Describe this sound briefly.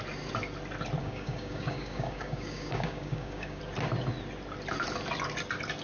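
Water poured from a jug into a drip coffee maker's plastic water reservoir, faint and uneven: small trickles and drips with light knocks on plastic.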